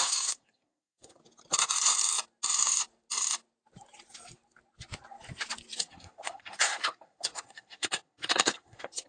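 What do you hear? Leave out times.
Wire-feed welder tack- and stitch-welding on the rear frame of a Yamaha DT125.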